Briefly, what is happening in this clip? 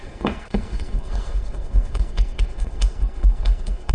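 Scattered light clicks and taps of hands working at a kitchen counter, shaping a pizza dough.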